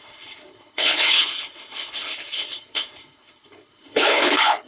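Metal spatula scraping and clinking against a steel plate and a metal kadhai: a sharp scrape about a second in, a small click near three seconds, and a louder run of quick scrapes just after four seconds as the koftas are stirred into the gravy.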